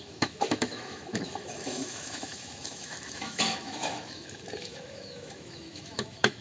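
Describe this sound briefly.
Scattered clanks and scrapes of a long metal ladle and skimmer against a large metal pot of boiled rice as it is stirred and scooped, about a dozen separate knocks with quieter stretches between.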